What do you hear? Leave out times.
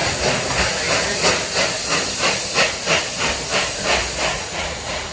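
Steam locomotive 3801, a NSW C38 class Pacific, working under steam.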